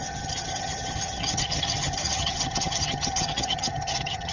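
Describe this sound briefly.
AirDog 150 gph electric lift pump running with the key on and the engine off, a steady whine, while fuel mixed with air spits and hisses out as the system is primed and purged of air.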